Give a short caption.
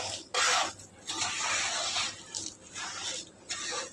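Wooden spatula stirring and mashing a crumbly wheat-flour and jaggery-syrup mixture in a stainless steel pan: faint, irregular scraping and squishing strokes.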